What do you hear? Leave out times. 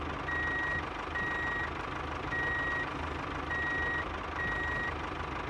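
A miniature tractor's small electric motor spins a toy circular saw blade steadily.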